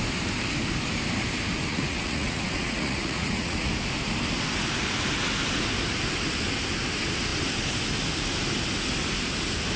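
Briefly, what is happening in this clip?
Steady rushing of a flowing river, an even wash of water noise.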